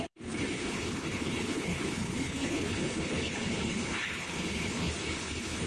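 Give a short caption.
Compressed-air paint spray hissing steadily over leaf springs on a factory paint line, with machinery running.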